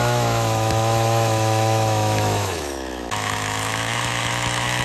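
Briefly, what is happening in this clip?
A small engine running at steady high speed, its note dropping sharply and picking back up several times through the stretch.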